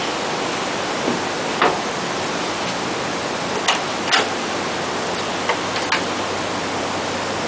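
Clicks from the front-panel buttons of a Pioneer PL-400 turntable being pressed: five sharp clicks, the loudest about four and a half seconds in, over a faint steady hiss.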